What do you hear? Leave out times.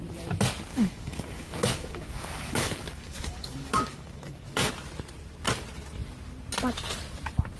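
Repeated chopping strikes.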